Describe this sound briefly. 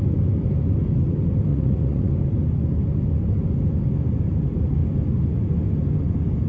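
Airbus A320-200 cabin noise from a seat over the wing while climbing after takeoff: the engines and airflow make a loud, steady, low rumble with a faint even hum.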